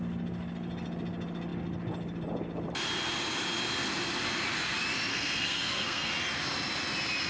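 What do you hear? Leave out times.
Dassault Falcon 900EX business jet taxiing, its three Honeywell TFE731 turbofans running at taxi power with a steady low hum and a high whine.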